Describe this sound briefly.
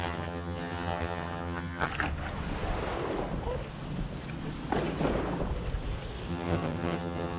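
Footsteps crunching on a gravel and pebble shore, with water splashing and wind on the microphone.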